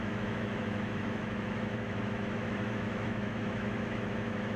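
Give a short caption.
Single-engine light aircraft's piston engine and propeller running at steady power, an even drone heard from inside the cabin.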